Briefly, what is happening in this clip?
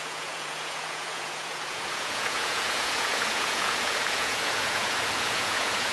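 Shallow rocky stream rushing over stones: a steady wash of running water.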